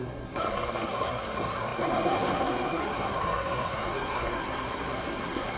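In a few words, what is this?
factory machinery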